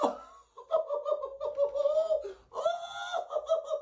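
A man laughing and crying out in pain in several strained, high-pitched bursts as electric shocks from a nerve stimulator turned to full strength run through his chest.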